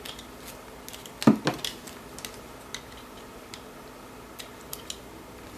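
Light clicks and taps of a chipboard piece and paper being handled on a craft table, with one louder tap about one and a half seconds in.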